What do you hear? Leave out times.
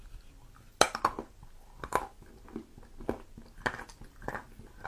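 A person biting and chewing a moist, dark lump of edible clay, with a long run of short crunches and mouth sounds.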